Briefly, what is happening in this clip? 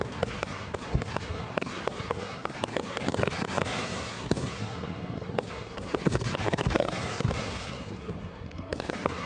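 Professional fireworks display: many shells bursting in quick succession, a dense, unbroken string of bangs.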